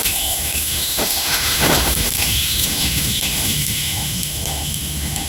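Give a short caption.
Outdoor ambience around a wood fire burning under a cooking pot, with scattered faint crackles from the burning sticks.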